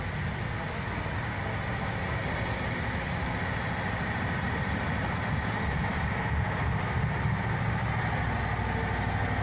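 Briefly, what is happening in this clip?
Heavy truck engine running steadily under a dense rushing noise, both growing gradually louder.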